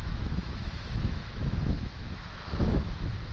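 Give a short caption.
Wind buffeting the camera microphone: a low noise that swells and fades in gusts.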